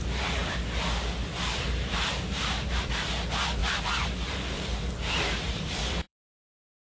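Gloved hand wiping down a padded couch, a quick run of rubbing strokes at about three a second over a low steady hum. The sound cuts off abruptly about five and a half seconds in.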